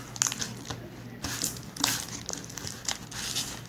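Plastic wrapping crinkling and cardboard packaging rustling as a Fire TV Stick in its plastic sleeve is slid out of a cardboard box compartment, with irregular small clicks and rustles throughout.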